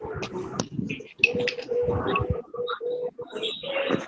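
A bird cooing: a low, held tone repeated with short breaks, starting about one and a half seconds in, over faint room noise and small clicks.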